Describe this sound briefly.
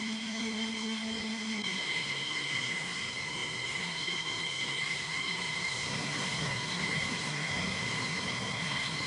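Twin Pratt & Whitney F100 turbofan engines of an F-15E Strike Eagle running at ground idle.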